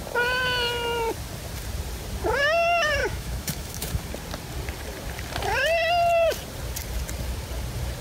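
Brown tabby cat meowing three times, each meow about a second long and arching up and down in pitch, the last the loudest.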